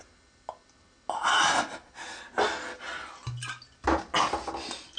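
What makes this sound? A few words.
breathing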